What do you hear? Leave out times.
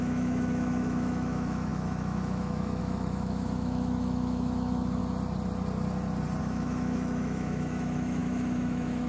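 Kubota compact tractor running with an 8 hp Little Wonder leaf blower mounted on its rear three-point hitch, the blower's engine and fan running steadily as it blows leaves across the lawn.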